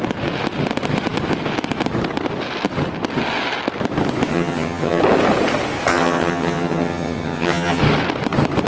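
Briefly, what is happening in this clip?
Ground fireworks spraying sparks on paving, fizzing and crackling in a dense, steady crackle.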